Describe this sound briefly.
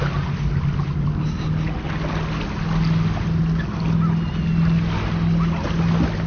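Beach ambience.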